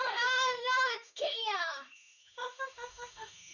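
A boy's voice singing and yelling without words, sliding down in pitch in the middle, then a quick run of short repeated notes near the end.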